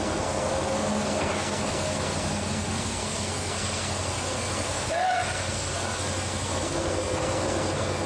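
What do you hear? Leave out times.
Large electric blower fan that keeps an inflatable air-race pylon inflated, running with a steady rush of air over a constant motor hum.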